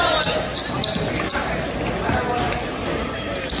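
A basketball game in a gym: the ball bouncing on the hardwood court and short sharp squeaks and knocks from play, over a steady crowd din with voices. A loud shout comes right at the end.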